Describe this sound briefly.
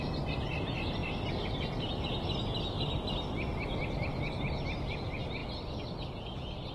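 Several songbirds singing continuously, with high trills and repeated notes over a steady low background noise.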